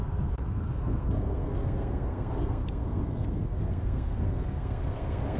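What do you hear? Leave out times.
Wind buffeting the microphone of a handlebar-mounted camera on a moving road bike, a dense steady rush mixed with road noise.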